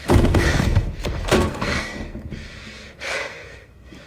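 Three sudden heavy impacts, thuds or slams: a loud one just after the start that rings on for about a second, a sharper one about one and a half seconds in, and a softer one a little after three seconds.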